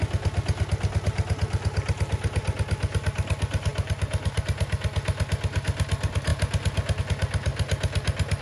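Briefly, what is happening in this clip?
Kubota RT140 single-cylinder diesel engine running steadily with an even, rapid chug.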